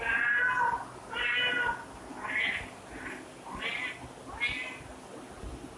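Domestic cat meowing repeatedly: about five meows roughly a second apart, the first two loudest and the later ones fainter.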